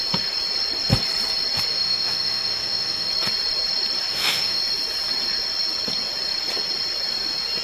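A steady high-pitched drone of tropical forest insects, two constant tones running under everything, with a few crunching footsteps and twig cracks on dry leaf litter scattered through, the sharpest about a second in.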